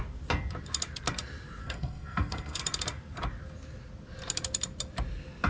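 Socket ratchet wrench clicking in several short runs as it is swung back and forth on a bolt of a boat trailer's bunk bracket, with a few knocks of metal in between.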